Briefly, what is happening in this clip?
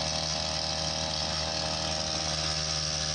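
Diesel utility tractor engine running steadily at a constant speed, close by.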